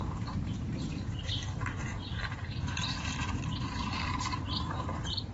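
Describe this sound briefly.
Madagascar teal ducklings peeping: short, high calls scattered throughout.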